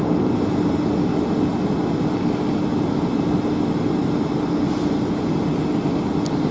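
Class 450 Desiro electric multiple unit standing at the platform, its onboard equipment giving a steady hum with one low drone. A brief click comes near the end.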